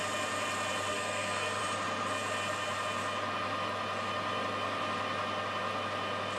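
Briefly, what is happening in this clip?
Metal lathe running under power while a carbide insert tool turns a threaded steel part, the drive giving a steady hum with a constant whine over it.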